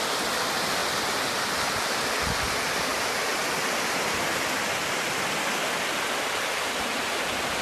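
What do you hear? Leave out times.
Rushing floodwater of a swollen river, a steady, even noise.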